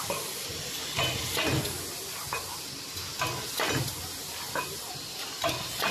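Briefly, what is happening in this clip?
Automatic paper lunch box thermoforming machine running.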